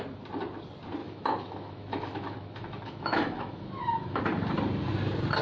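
Metal hold-down clamps and a hand tool clicking and knocking against the slotted metal T-slot table of a CNC router as wooden boards are clamped down, in irregular knocks. A steady low hum runs underneath and grows louder about four and a half seconds in.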